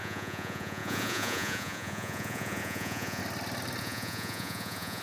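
A 2005 Triumph Bonneville T100's 865cc air-cooled parallel-twin engine idling steadily, with one brief throttle blip about a second in that rises and settles back to idle.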